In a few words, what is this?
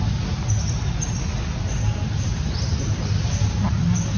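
bird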